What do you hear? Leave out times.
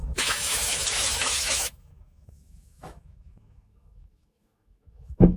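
Ice cubes rattling into a steel tumbler from a plastic scoop.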